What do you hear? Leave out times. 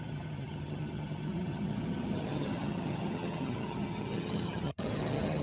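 Heavy diesel engines of a Case 1650K crawler dozer and a dump truck running as the dozer pushes the stuck truck with its blade.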